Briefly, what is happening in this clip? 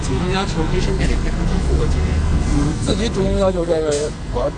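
Busy city-street traffic, a steady low rumble of passing cars and buses, with a person talking over it.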